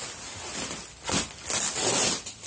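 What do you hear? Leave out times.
Cardboard shipping box being cut and torn open and bubble wrap pulled off: irregular scraping, ripping and crinkling.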